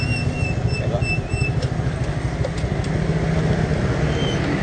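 Motorbike engine running steadily during a ride, mixed with wind rumble on the bike-mounted camera's microphone.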